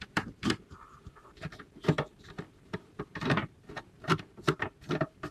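Irregular clicks, taps and knocks of hard plastic parts being handled and fitted together: a plastic perch being pushed into place on a plastic bird feeder.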